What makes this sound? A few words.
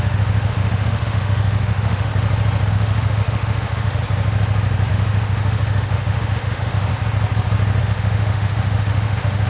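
motorcycle exhaust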